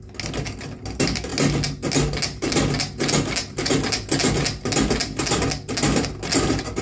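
Coiled-spring metal drain snake being pulled out of a sink drain, its wire coils clicking and rattling rapidly against the chrome plug hole in uneven surges.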